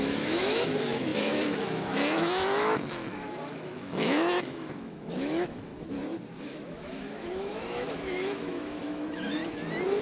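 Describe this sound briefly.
Two LS V8 drift cars, one supercharged and one turbocharged, driven hard in tandem. The engines rev up and down again and again, over the hiss and squeal of spinning, sliding tires.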